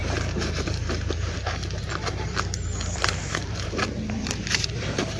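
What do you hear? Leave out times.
Irregular crackling clicks and rustling as a cat shifts on a denim-covered lap close to the microphone.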